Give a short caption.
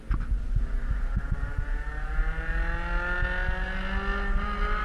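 Race car engine out of sight on the oval.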